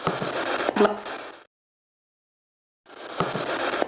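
A short stretch of recorder hiss is played twice with dead silence between. It has a sharp click about a quarter second in and a knock near one second, followed by a brief faint murmur. This is the unintelligible supposed EVP reply to 'You want to play for the bottle?'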